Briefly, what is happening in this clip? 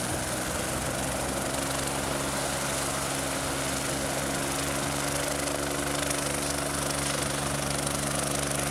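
Medical helicopter running on the ground with its main rotor turning slowly: a steady turbine whine over a low hum.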